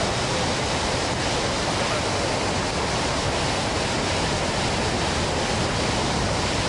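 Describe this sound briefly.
Muddy floodwater rushing down a rocky gorge as a loud, steady rush of water.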